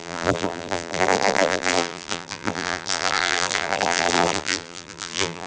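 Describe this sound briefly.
Plastic wrapping and foil trading-card packs being torn and crinkled by hand as a sealed box of football cards is unwrapped and its packs taken out, in irregular bursts of crackling and rustling.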